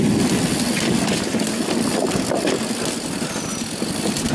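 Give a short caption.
Polygon Siskiu T7 mountain bike rolling down a dirt singletrack: a steady rush of tyre noise, with frequent sharp clicks and rattles from the bike as it goes over bumps.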